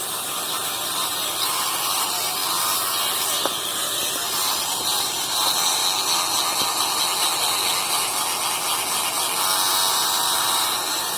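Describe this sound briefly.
Electric toothbrush running with a steady buzz while a capuchin monkey chews on the brush head, the texture of the buzz shifting now and then.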